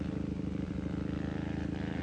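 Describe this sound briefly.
Dirt bike engine running under the rider, revved up and down as the bike is ridden.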